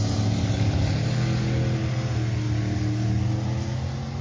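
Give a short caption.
Turbocharged Ford Fairmont wagon launching off a drag-strip start line and accelerating hard down the track, its engine pitch climbing.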